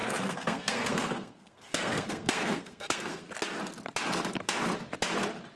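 A baseball bat smashing into a microwave oven again and again, with a heavy crashing hit about once a second.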